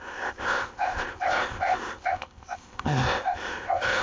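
Hare hounds yelping in short, repeated cries, about two a second, over a person's heavy breathing; a louder breath about three seconds in.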